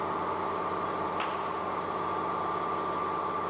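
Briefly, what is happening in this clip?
YFML920 sheet-separating laminator running.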